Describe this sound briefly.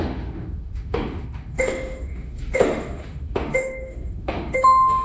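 Workout interval timer counting down.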